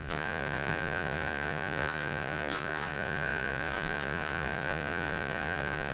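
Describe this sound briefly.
Sharp metal-on-metal clicks and taps from hand tools working the bolts of a steel porthole frame as it is tightened and drawn into a snug opening.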